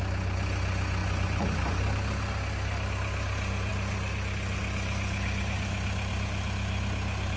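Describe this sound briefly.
Heavy diesel engine running steadily at low revs.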